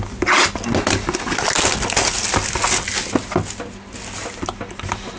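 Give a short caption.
Clear plastic shrink-wrap being torn and crumpled off a sealed cardboard trading-card box.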